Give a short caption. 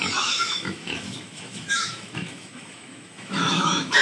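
A group of pigs grunting and calling in irregular short bursts.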